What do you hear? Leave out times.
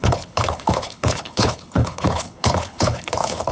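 Potato masher pounding and scraping soft mashed potato against a stainless steel mixing bowl.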